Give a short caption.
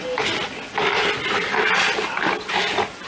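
Plastic vacuum floor head from a Vax Blade cordless vacuum being picked up, turned over and set down on a table: a run of short knocks and clatters of hard plastic, with rubbing and handling noise in between.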